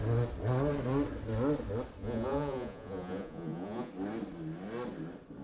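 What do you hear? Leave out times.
Dirt bike engine revved hard on a steep hill climb.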